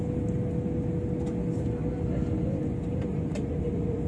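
Steady cabin noise of an Airbus A350-1000 moving slowly on the ground: a low rumble with a steady mid-pitched whine, and a faint click about three seconds in.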